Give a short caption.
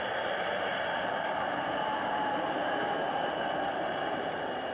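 BAe 146's four turbofan engines during the landing roll.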